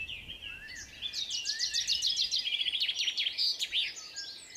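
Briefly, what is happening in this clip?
Recorded birdsong ambience: several songbirds chirping and trilling together.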